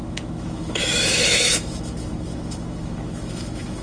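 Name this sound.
tape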